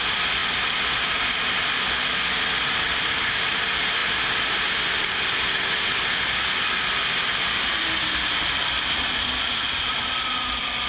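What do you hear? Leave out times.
Open-cockpit race car's engine running hard at high revs, heard from the onboard camera, with heavy wind and road noise. The engine note climbs slowly as the car accelerates.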